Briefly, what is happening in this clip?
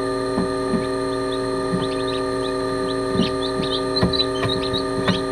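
Newly hatched chicks peeping: short high cheeps in scattered bunches, over the steady hum of an incubator's fan, with a few soft low taps.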